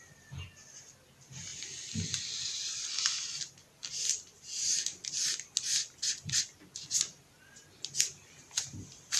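Felt-tip marker drawn across brown pattern paper: one longer scratchy stroke lasting about two seconds, starting one and a half seconds in, then a run of short quick strokes.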